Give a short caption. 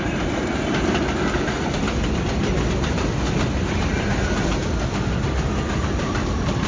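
An R68 New York City subway train pulling into an elevated station, its rumble growing steadily louder.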